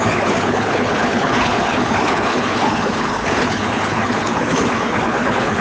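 Small ride-on tractors of a children's amusement ride running past, a steady rumble with rattling and light clicks, over busy park background noise.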